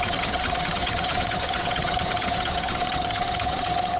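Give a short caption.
Model two-cylinder single-acting engine running on compressed air: a rapid, pulsing hiss of exhausting air that cuts off and starts again several times as the reverse valve is worked.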